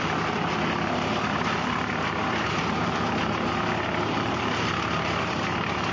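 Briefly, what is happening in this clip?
Towed brush chipper running steadily at working speed while branches are dragged to it and fed through to be chipped.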